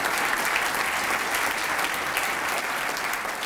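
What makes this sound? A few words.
applause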